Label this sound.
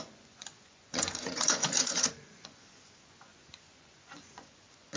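sewing machine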